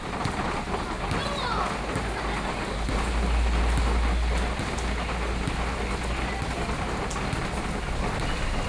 憲明國小, Sanxing Township - Rainy Day
Rainy Day, Thunderstorm, Small village, Traffic Sound, Play basketball, Birdsong, At the roadside
Sony PCM D50+ Soundman OKM II
Yilan County, Taiwan